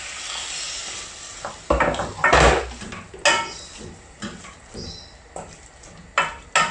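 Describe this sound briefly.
Wooden spatula stirring green beans and carrots in a stainless steel pan on the stove.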